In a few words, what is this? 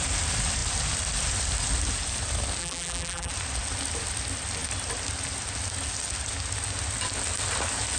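frying food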